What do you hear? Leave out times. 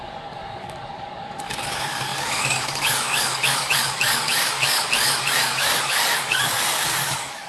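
Electric drill boring into a small steel part held in a bench vise.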